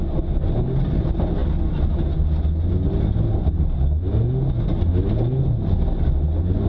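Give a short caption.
Volvo 850 folkrace car's five-cylinder engine heard from inside the cabin, revving hard and dropping back repeatedly.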